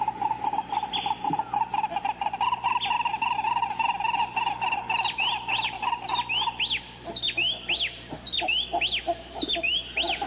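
Forest wildlife ambience: a steady, pulsing chorus of insects or frogs, with a bird calling over it in the second half in a quick run of whistled notes that swoop down and back up.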